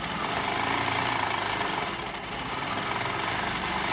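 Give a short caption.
Longarm quilting machine stitching at speed as it is hand-guided through a free-motion curve, a fast, even run of needle strokes.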